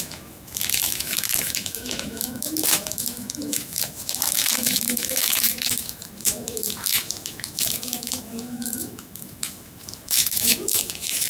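Plastic chocolate-bar wrapper crinkling and tearing, in short irregular rustles.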